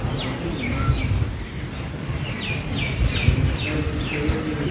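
Small birds chirping: short, falling chirps repeated in quick clusters, faint, over a low rumble.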